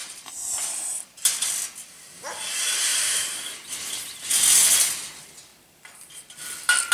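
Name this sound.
serval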